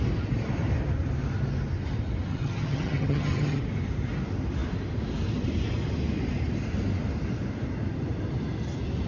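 Double-stack intermodal well cars of a freight train rolling past: a steady, loud, low rumble of steel wheels on the rails.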